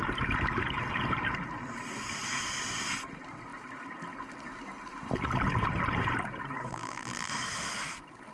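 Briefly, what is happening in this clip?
Scuba diver breathing through a regulator underwater.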